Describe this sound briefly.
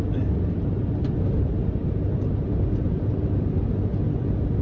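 A truck driving along a highway: a steady, loud low drone of engine and tyre-on-road rumble.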